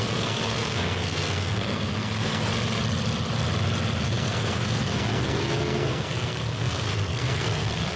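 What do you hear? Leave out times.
Several demolition derby cars' engines revving hard together, their pitch rising and falling, with the knocks of cars ramming one another.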